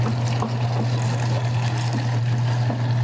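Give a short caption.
Electric food grinder running with a steady loud hum while chunks of Korean radish are pushed in and ground wet.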